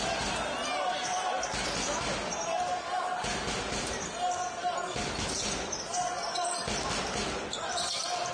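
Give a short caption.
Basketball game sound in an indoor arena: a ball being dribbled on a hardwood court in repeated thuds, with voices from players and the crowd.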